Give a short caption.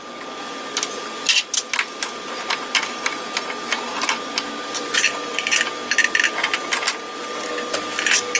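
Churchill Redman shaper's table-elevating gears turned by a hand crank: scattered metallic clicks and knocks.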